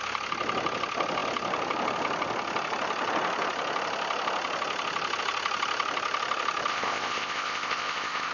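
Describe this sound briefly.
Turbocharged diesel engine of a 2000 Freightliner fuel truck idling steadily.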